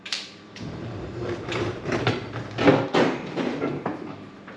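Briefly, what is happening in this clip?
Stainless steel worktop being shifted and set down onto its frame: an irregular string of sheet-metal scrapes, bumps and knocks.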